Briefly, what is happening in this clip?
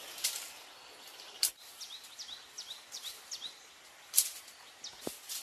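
Dry broom-grass stalks crackling and ticking irregularly as they are handled and bound with string into a hand broom.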